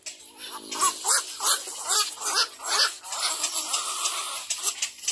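Little egret chicks begging at the nest while being fed: a quick series of harsh chattering calls starting about half a second in, with one longer rasping call in the middle, among steady clicking.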